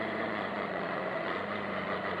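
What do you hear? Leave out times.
International Harvester 3688 Pro Stock pulling tractor's turbocharged diesel engine idling steadily after its pull.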